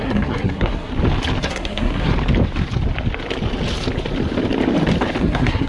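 Wind buffeting a mountain biker's body-mounted camera microphone while the bike rolls over a rocky trail, with a steady rumble and many small knocks and rattles from the tyres and bike on the stones.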